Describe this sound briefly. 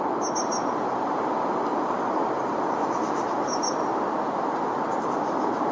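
Woodland background: a steady rushing noise.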